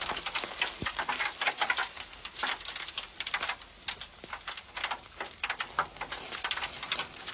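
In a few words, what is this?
hot oil sizzle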